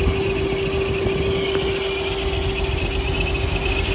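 Modified C7 Corvette V8 idling with the hood open: a steady low rumble with a steady hum held above it.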